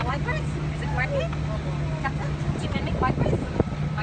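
Steady low engine drone of an amphibious water bus cruising afloat, with people's voices talking over it.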